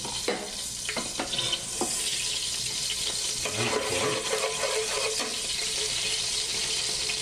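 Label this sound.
frying oil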